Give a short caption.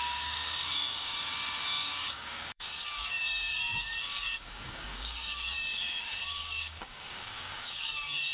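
Handheld electric angle grinder with a red abrasive disc grinding a leaf-spring steel knife blade, a steady loud grinding whine.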